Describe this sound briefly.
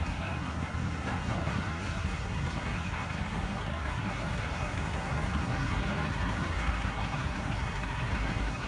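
Truck engine running steadily.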